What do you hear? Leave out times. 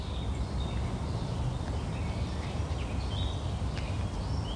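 Outdoor park ambience.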